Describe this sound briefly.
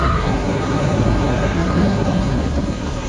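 Automated side-loader garbage truck's engine running under the whine of its hydraulic lifting arm.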